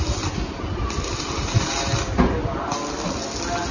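Metalworking on a car body: three on-off bursts of crackling hiss, each about a second long, with a few clanks of metal between them.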